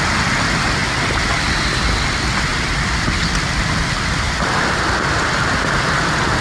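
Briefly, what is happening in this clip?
Steady rumbling noise from walking on a rocky trail with a handheld camera: wind and handling on the microphone, with a few faint footstep clicks.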